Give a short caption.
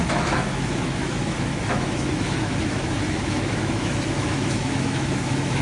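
Grape destemmer-crusher running steadily with a constant low hum while bunches are fed in and stems are thrown out, with a few short knocks and clatters along the way.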